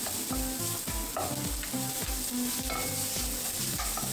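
Chopped garlic, shallots and chilies sizzling in hot oil in a nonstick wok, stirred with a wooden spatula that clicks and scrapes against the pan, one knock louder than the rest about one and a half seconds in. A soft low beat repeats about twice a second underneath.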